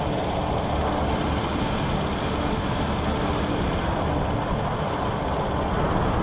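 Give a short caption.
Jowett car driving at speed on a dual carriageway: steady wind and road noise with the engine running underneath.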